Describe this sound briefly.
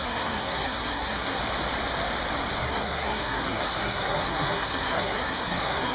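Stream water rushing over rocks in a steady, even rush that grows a little louder as it goes.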